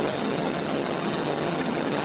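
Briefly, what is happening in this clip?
Large military helicopter hovering.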